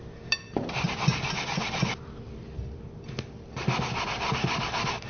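Breadcrumbs being pressed and rubbed onto a raw, egg-coated chicken cutlet by hand in a ceramic dish. It makes a gritty rustling in two spells, with a short tap just before the first.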